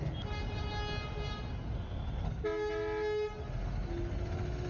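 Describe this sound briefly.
Street traffic with vehicle horns honking again and again, some short toots and some longer blasts, over the steady rumble of running engines.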